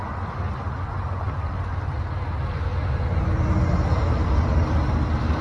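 A passing motor engine: a low rumble with a faint hum that swells about two and a half to four and a half seconds in, then eases.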